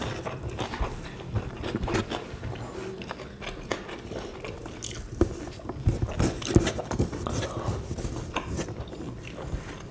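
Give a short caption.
Close-up eating sounds of two people chewing mouthfuls of rice and beef sambal eaten by hand, with many irregular wet clicks.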